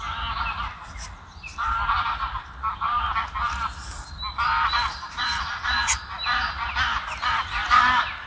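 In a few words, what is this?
goose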